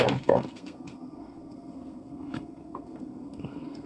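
Test-lead banana plugs being pulled and pushed into the input jacks of a UNI-T UT8805E bench multimeter, a few sharp clicks in the first second, moving the leads from the wrong terminals to the right ones. After that, only a steady low hum.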